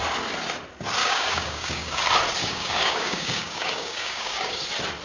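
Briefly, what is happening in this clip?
Steel filler spatula scraping and rubbing back and forth across a sanded oak parquet floor, spreading joint filler into the gaps between the boards. The strokes run on in long stretches, broken by three short pauses.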